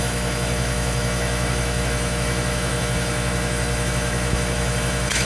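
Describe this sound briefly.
Steady electrical hum.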